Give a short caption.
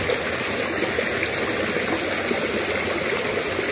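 Steady flowing of stream water, an even rushing with no breaks.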